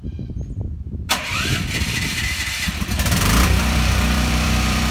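Portable generator inside a closed shed enclosure starting up, then settling into a steady run from about three and a half seconds in. It is muffled a little by the enclosure.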